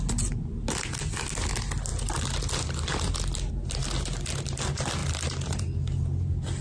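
Plastic cosmetic packaging and crinkle-paper basket filler crinkling and crackling as items are handled and pushed into a gift basket: a run of irregular small crackles, a few louder than the rest.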